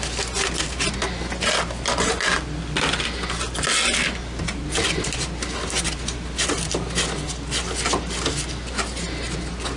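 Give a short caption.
Irregular small clicks, scrapes and rattles of metal hardware as hands work at the antenna mount of a Zenith B600 Trans-Oceanic tube radio's chassis to free it, starting with a loose bolt.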